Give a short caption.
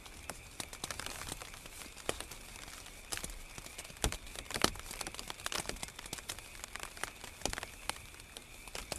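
A steady soft hiss.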